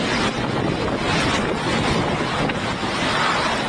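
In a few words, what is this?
wind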